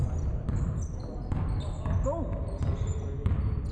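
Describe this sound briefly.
Basketball game sounds in a gym: the ball bouncing on the hardwood floor, short high sneaker squeaks, and players and spectators calling out, echoing in the hall.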